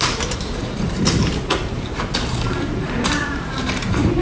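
Crisp lettuce leaves crackling and rustling as they are folded around a piece of sausage, with several sharp crunchy snaps.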